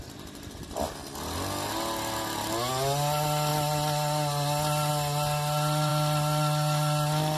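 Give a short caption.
Gas-powered two-stroke post hole auger drilling a post hole in soil.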